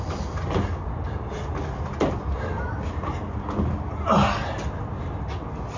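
Several dull thumps of a person's feet and body landing during drop squats, irregularly spaced, the loudest about four seconds in, over a steady low hum.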